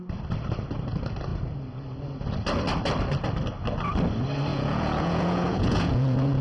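Rally car driven hard on a closed stage, approaching and passing close with its engine at high revs, and a cluster of sharp cracks about two and a half seconds in.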